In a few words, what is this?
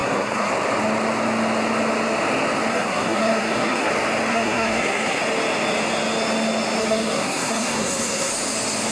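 diesel locomotive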